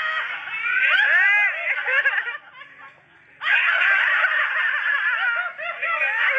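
High-pitched laughter in long peals of quick, rising-and-falling 'ha' sounds. It breaks off about two and a half seconds in and starts again a second later.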